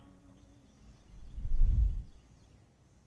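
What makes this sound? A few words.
bird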